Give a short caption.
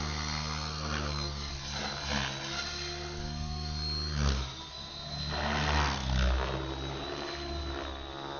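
Radio-controlled model helicopter flying.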